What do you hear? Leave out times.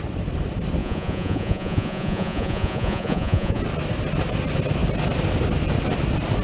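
Go-kart engine running at racing speed, heard from the onboard camera, with a steady hiss of wind and spray from the wet track.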